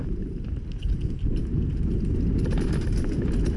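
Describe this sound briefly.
Mountain bike riding fast down a dirt and gravel trail, heard through a bike-mounted camera: a constant low rumble of wind and tyre noise with frequent rattling clicks from the bike and trail stones.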